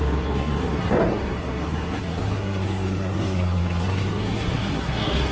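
A steady low rumble, with one short loud thump or whoosh about half a second in.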